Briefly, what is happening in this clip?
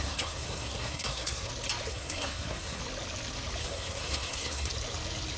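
Water trickling and splashing steadily as thin streams and drops fall off the ledge of a decorative water feature into a shallow pool.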